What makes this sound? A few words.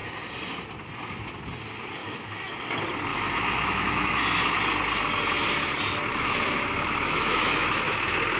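truck engine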